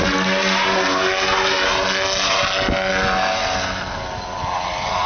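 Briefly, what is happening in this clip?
Piston engine and propeller of an aerobatic plane running hard, its pitch sweeping during the manoeuvre.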